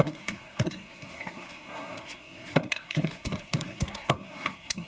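Wooden pestle pounding in a tall wooden mortar, giving irregular dull knocks about two a second, as ingredients for Khmer papaya salad are crushed.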